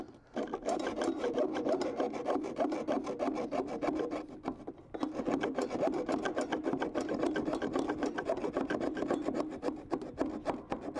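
Hand hacksaw sawing in quick, short back-and-forth strokes in a cramped spot inside a mower deck, starting about half a second in and pausing briefly about halfway before going on.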